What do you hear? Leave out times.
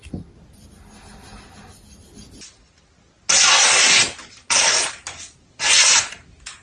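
A fingertip rubbing oil along a forged steel kitchen knife blade, faint.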